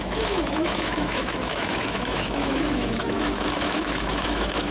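Plastic wrapper of a Top Ramen instant noodle packet crinkling in a series of irregular rustles and crackles as hands squeeze and handle it.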